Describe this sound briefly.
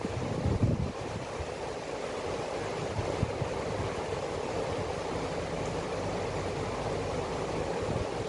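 Heavy rain pouring steadily, a dense even hiss of falling drops, with wind gusting on the microphone in low rumbles.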